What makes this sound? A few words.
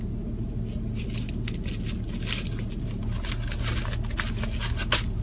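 plastic bag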